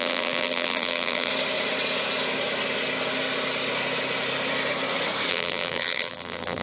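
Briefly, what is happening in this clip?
Scania R580's straight-piped V8 diesel running steadily under way, heard from inside the cab.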